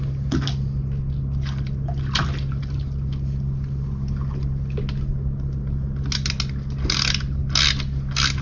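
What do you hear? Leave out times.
Ratchet wrench clicking as the nuts on a bolt-on hydrofoil fin on a dinghy outboard's cavitation plate are tightened.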